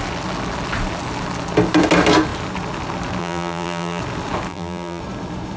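A brief clatter of metal cookware about one and a half seconds in, a few quick knocks of the pot or its stainless steel steamer basket, over a faint steady hiss from the open steaming pot.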